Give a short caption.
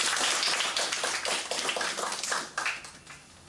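Audience applauding.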